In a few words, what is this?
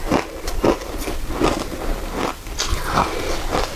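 ice chewing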